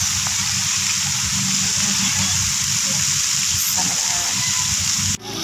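Steady hiss of a splash fountain's water jets spraying onto paving, with a low hum beneath. The sound breaks off abruptly near the end.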